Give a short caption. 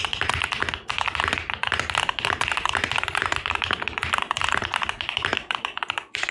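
Fast, continuous typing on a Bakeneko 60 mechanical keyboard with lubed Tecsee linear switches, a POM plate and PBT keycaps: a dense run of key clacks.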